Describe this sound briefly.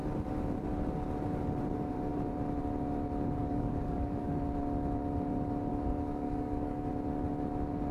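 Kawasaki Z900's inline-four engine, heard through its aftermarket exhaust, holding a steady drone as the bike cruises, over a constant rush of wind noise.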